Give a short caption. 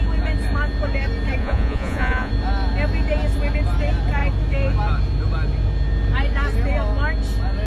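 Helicopter heard from inside the cabin: a loud, steady low drone from the engine and rotor, with a few steady whining tones running through it.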